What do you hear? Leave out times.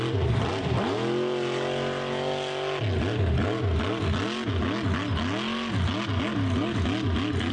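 1520-horsepower mega truck engine at full throttle, revving up and down again and again as the truck charges across the track on paddle tyres.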